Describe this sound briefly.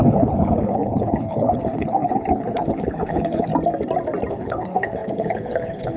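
Underwater sound picked up by the camera during a scuba dive.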